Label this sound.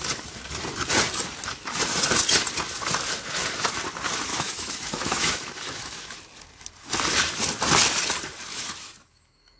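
plastic bag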